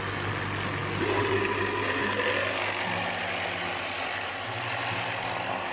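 Thumler's UV-10 vibratory rock tumbler running with a 3D-printed bowl: a steady electric hum under the churning of rocks in grit slurry. It gets a little louder about one and a half seconds in, as the lid comes off.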